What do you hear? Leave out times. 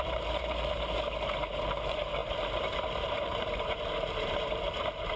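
Mini bike's small engine running steadily under way, with wind rumbling on the handlebar-mounted camera's microphone.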